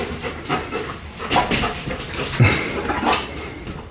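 A red Doberman and a Siberian husky play-wrestling on a concrete floor: scattered scuffles of paws and claws, with a short dog vocalization about two and a half seconds in.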